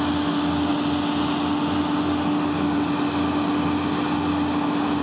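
Diesel engines of heavy-haul tractor trucks running under load as they pull an oversize pressure vessel on a multi-axle trailer: a loud, steady drone with a constant humming tone through it and a low pulsing rumble underneath.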